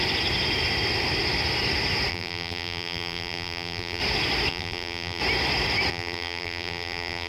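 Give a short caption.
Steady high chorus of evening insects over African bushland.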